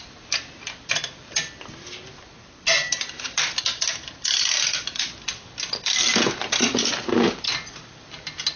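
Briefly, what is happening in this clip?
Hand ratchet wrench clicking in short quick runs as the shovelhead's cylinder head bolts are run down, with scattered metallic clinks of the tool on the bolts in between.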